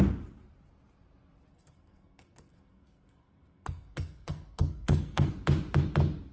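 Sharp knocking strikes at about three a second: two at the very start, then a run of about nine from about three and a half seconds in.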